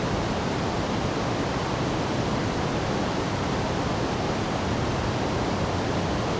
瀑布路, 烏來里, Wulai Dist., New Taipei City - the waterfall
Facing the waterfall, Traffic sound, Birds call, The plane flew through
Zoom H2n MS+ XY
New Taipei City, Taiwan, 5 December 2016, ~10:00